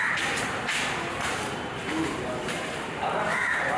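Crows cawing: a harsh call at the start and another near the end, with two sharp clicks in between.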